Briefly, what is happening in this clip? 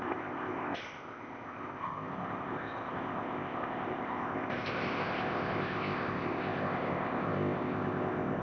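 City buses and street traffic running: steady engine noise with traffic hum.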